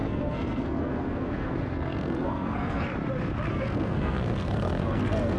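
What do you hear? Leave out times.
Onboard sound of a Honda 450cc single-cylinder four-stroke motocross bike engine at race pace. Its pitch swings up and down again and again as the throttle opens and closes through jumps and ruts.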